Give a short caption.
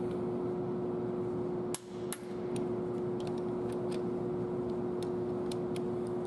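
Long torque wrench ratcheting in short strokes now and then while an injector hold-down screw is pulled down to torque.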